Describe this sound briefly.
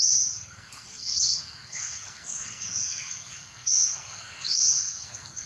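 Small birds chirping.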